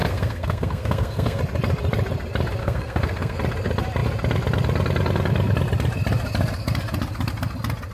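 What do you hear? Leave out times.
Big Dog K9 chopper's V-twin engine running with a deep, pulsing low rumble as the bike pulls away.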